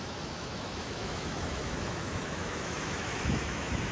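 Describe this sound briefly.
Steady rushing of a fast-flowing Highland mountain stream.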